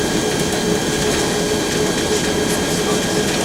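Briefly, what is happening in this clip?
Steady cabin noise inside an Airbus A340-600 airliner: the even rumble of the engines and air system, with a steady mid-pitched hum running through it and fainter high whines above.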